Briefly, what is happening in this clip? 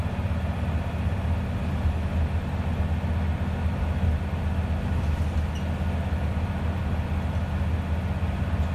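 Wright Solar-bodied Scania single-decker bus under way, heard from inside the passenger cabin: a steady low engine drone with road rumble. A couple of faint rattles tick through it.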